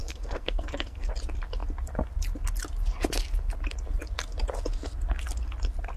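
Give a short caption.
Close-miked biting and chewing of a chocolate crepe towel roll cake: irregular wet mouth clicks, smacks and chewing sounds, over a steady low hum.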